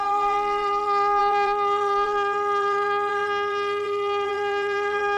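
A long, steady horn- or siren-like tone at one unchanging pitch, held for about six seconds and fading out near the end.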